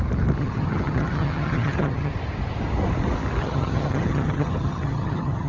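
Wind buffeting the microphone over the steady rumble of a moving road vehicle, a dense low noise with no clear engine note.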